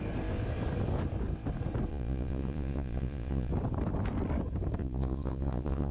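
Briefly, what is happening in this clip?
Wind buffeting the microphone of a camera on a moving motorcycle, a steady loud rush mixed with engine and road noise.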